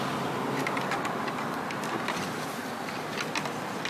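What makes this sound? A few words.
elk antlers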